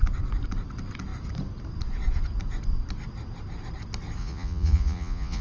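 Stylus writing on a tablet: faint scratching strokes and light ticks in several short spells as words are written out.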